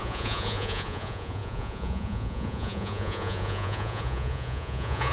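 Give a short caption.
Heavy diesel engine of construction machinery running steadily.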